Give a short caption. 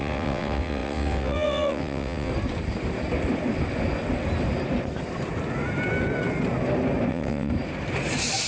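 Rumble and wind buffeting of a swinging, rotating amusement-park ride heard from the rider's seat.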